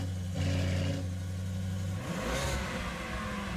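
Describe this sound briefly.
Car engine running just after being started. It holds a steady idle.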